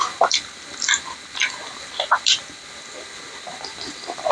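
Close-miked chewing and lip smacking on a mouthful of rice and kidney bean curry: irregular wet mouth clicks, with a sharp smack about two and a half seconds in, then a quieter stretch.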